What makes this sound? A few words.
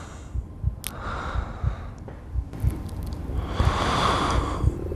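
breathing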